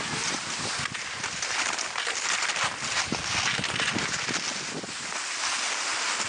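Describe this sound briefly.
Cross-country skis hissing and scraping along groomed tracks in snow, a continuous rushing noise, with wind buffeting the microphone.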